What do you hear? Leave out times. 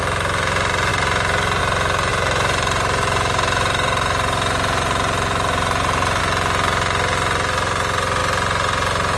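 Weima BSR 1100 BE rotary tiller's 12 hp single-cylinder diesel engine running steadily under load as its tines churn the soil.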